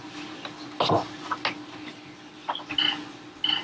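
Chef's knife slicing a yellow bell pepper on a plastic cutting board: a few sharp, separate knocks of the blade on the board, the loudest about a second in.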